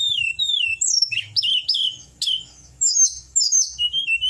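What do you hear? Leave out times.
Hill blue flycatcher singing in a rich run of rapid, sliding high whistles and trills. The phrases come in bursts.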